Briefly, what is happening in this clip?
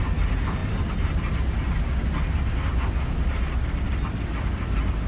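Steady low rumble of a moving bus heard from inside the cabin: engine and road noise.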